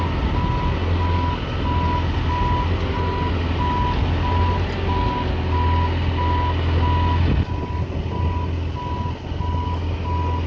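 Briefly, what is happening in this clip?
A truck backing a boat trailer down a launch ramp: its reversing alarm gives an even run of short beeps over the low, steady running of its engine.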